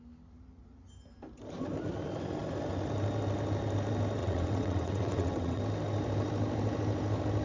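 Computerized sewing machine stitching a seam through patchwork quilt pieces. It starts up about a second in, picks up speed briefly, then runs at a steady speed.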